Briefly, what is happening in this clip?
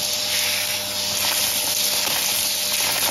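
Vacuum cleaner running steadily, a hiss with a motor hum, while its wand sucks up a mix of confetti, sequins and small plastic bits from a carpet mat. Frequent sharp clicks and rattles come as the pieces are pulled up the tube.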